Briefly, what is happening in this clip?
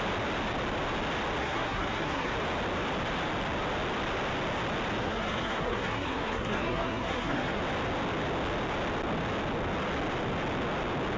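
Steady wind rushing over the microphone of a camera riding on a mountain bike during a downhill run, loud and unbroken.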